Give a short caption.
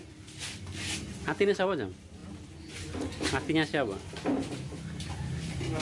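A man's voice talking, between short clinks and knocks of metal cooking utensils against woks and pans, over a steady low hum.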